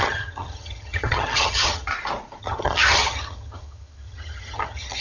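Several short bursts of cloth rustling and shuffling as a football jersey and gear are tugged and adjusted on the body.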